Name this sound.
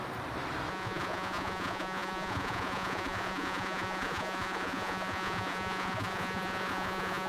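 rushing noise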